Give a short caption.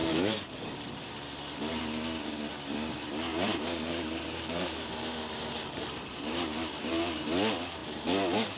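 Dirt bike engine revving up and down over and over as the rider works the throttle along a trail, heard close from the bike, with a steady rush of wind and road noise.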